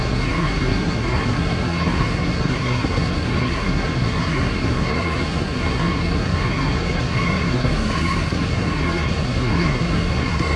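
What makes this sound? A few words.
backup alarm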